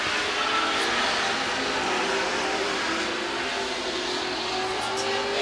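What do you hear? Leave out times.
Late model stock car engines racing on an asphalt oval, their pitch rising and falling with the laps.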